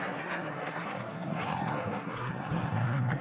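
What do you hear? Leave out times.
BAE Hawk T1 jets flying past.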